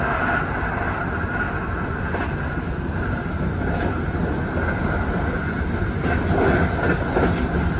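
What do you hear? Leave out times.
Kintetsu Urban Liner limited express heard from inside the driver's cab, running along the line.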